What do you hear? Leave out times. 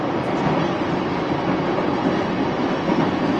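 Interior running noise of a JR East E233-series Keihin-Tohoku Line commuter train at speed: a steady rumble of wheels on rail heard from inside the passenger car.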